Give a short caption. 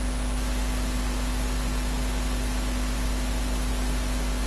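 Steady low electrical hum with a fainter steady tone above it and a constant hiss, unchanging throughout.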